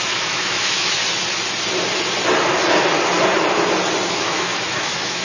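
Commercial vegetable slicing machine running with a steady, loud hiss-like noise that fills out about two seconds in.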